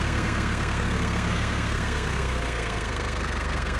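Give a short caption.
Fendt Farmer 108 tractor's diesel engine running steadily while its front hydraulic lift is loaded against a crane scale.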